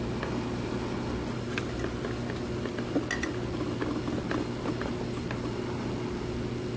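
Steady hum and bubbling water of a running aquarium tank, with scattered light clicks and taps and a sharper pair of clicks about halfway through.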